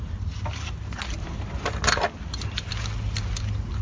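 Light metallic clicks and clinks as a Volvo 480 rear brake caliper is handled and lined up onto its carrier by hand. There is a short, louder clatter about two seconds in, then a few scattered ticks, over a faint low hum.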